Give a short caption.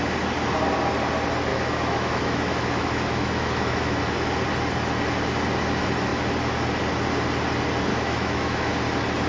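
JR HC85 series hybrid diesel railcar standing at the platform, running at a standstill with a steady low hum.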